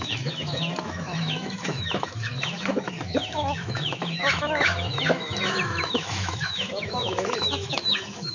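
Young Muscovy ducks feeding from a trough, their bills tapping and pecking at the feed, with many quick high peeping calls that fall in pitch, several a second.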